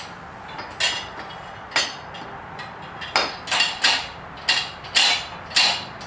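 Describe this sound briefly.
Steel parts of a manual tire changer clinking and knocking against each other and the wheel rim as they are fitted together.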